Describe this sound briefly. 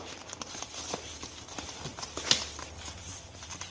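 Pug puppies playing: scattered small clicks and scuffles of paws and claws on the foam play mat and plush toys.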